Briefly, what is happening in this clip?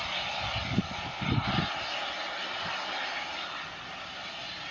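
AgustaWestland AW139 helicopter running on the ground with its rotor turning, its twin turboshaft engines giving a steady rushing whine.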